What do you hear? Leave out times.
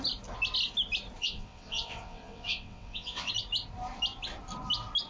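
Young domestic chicks peeping.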